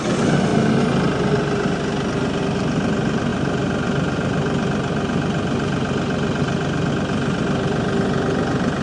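LS MT342 compact tractor's diesel engine cranked by the starter and catching within about a second, warm-started without glow-plug preheat, then idling steadily at about 1,000 rpm.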